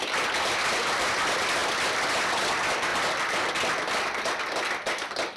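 Audience applauding: a loud, dense crackle of many hands clapping that starts suddenly, then thins to a few separate claps about four and a half seconds in before dying away.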